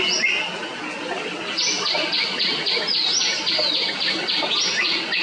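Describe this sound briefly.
Red-whiskered bulbul singing: runs of quick, evenly repeated chirps and scattered single notes over a steady background hiss. A few sharp clicks come through.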